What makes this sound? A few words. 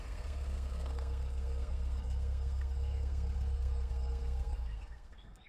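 car engine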